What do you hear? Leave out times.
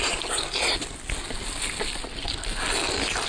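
Wet, sticky tearing and squelching as a large sesame-glazed braised pork knuckle is pulled apart by hand and chewed, in irregular bursts with a few louder tears.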